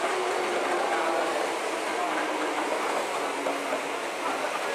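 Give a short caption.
Tokyo Metro 05N series electric train running past on open track, a steady rolling rumble of wheels on rail with a faint falling whine.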